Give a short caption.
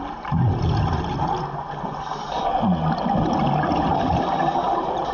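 Scuba diver breathing through a regulator underwater.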